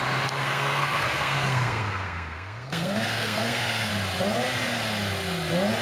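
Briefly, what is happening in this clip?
Competition cars' petrol engines revving hard as they accelerate up a hill climb one after another, the pitch climbing and dropping repeatedly with each gear change.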